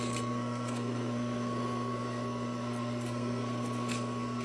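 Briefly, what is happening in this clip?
Scissors snipping through fabric in short, irregular cuts, trimming a doll dress's seam allowances.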